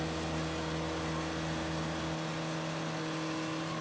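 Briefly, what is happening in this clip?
Timberking 2000 band sawmill's engine running steadily at high speed.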